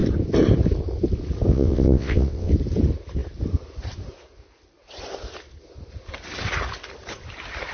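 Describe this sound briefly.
Footsteps in trainers squelching through wet mud on a leafy path.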